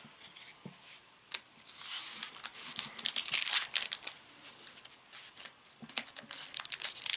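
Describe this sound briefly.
Foil wrapper of a Yu-Gi-Oh booster pack crinkling and tearing as it is worked open by hand.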